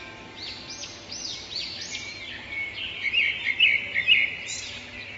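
Small birds chirping: a string of quick, high chirps, busiest and loudest from about the middle to two-thirds of the way through.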